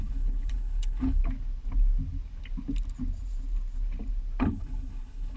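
Water slapping irregularly against a small boat's hull in short knocks and splashes, over a steady low rumble.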